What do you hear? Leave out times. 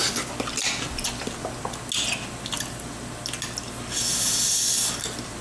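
A person chewing and slurping ramyeon noodles at close range.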